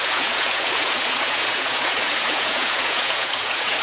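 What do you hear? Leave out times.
Shallow river running over stones and gravel: a steady, even rush and babble of water.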